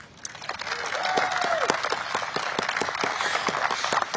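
Audience applause starting about half a second in and going on steadily, with a single whoop from the crowd about a second in.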